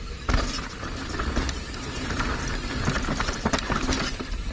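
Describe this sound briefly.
Mountain bike running down a rough dirt trail: tyres rumbling over the ground and the bike rattling and knocking over rocks and roots in quick irregular clicks and clunks, with a low rumble of wind on the camera microphone.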